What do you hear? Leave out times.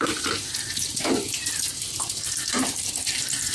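Raw potato chunks dropped into hot oil in a steel kadai, each landing with a soft knock.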